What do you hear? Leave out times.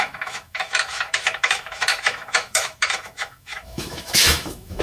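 Irregular knocks, clicks and clatter as an engine hanging from a hoist is shifted by hand into a car's engine bay, the metal parts bumping against each other.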